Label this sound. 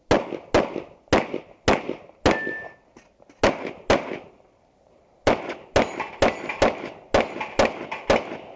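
pistol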